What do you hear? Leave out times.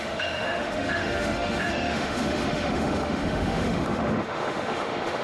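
Freight train rolling past with a steady rumble of wheels on rails.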